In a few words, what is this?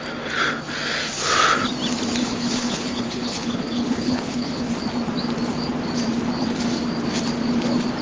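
brush rustling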